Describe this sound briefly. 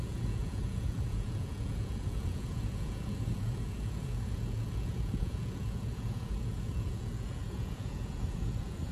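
Union Pacific freight train of autorack cars rolling past a grade crossing, a steady low rumble heard from inside a stopped car's cabin.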